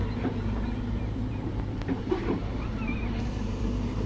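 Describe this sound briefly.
Caterpillar hydraulic excavator at work.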